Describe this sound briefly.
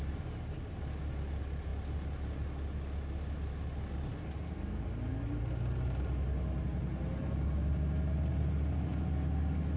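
2007 MCI D4500CL coach's diesel engine idling with a steady low drone, heard from inside the cabin.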